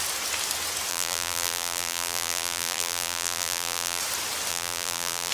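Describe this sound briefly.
Steady rain: an even, constant hiss with scattered faint ticks of single drops.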